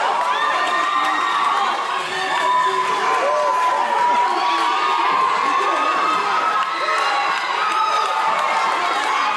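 Spectators at a boxing bout cheering and yelling, many high-pitched voices shouting over one another without a break.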